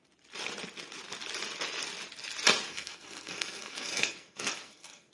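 Clear plastic packaging crinkling and rustling as it is handled and opened, with a sharper crackle about halfway through and another near the end.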